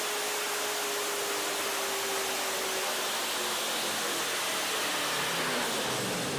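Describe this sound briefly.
Twin-turbocharged 427 cubic-inch small-block Chevy running loud and hard on the dyno.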